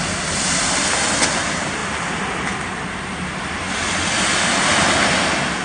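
Steady rushing noise of wind and Lake Michigan surf. It swells louder about a second in and again after about four seconds.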